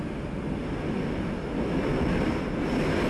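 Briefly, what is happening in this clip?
A Nagoya Municipal Subway 2000 series train with a Mitsubishi GTO-VVVF inverter, heard from inside the car. The motor whine rises in pitch and the running noise grows louder as the train picks up speed.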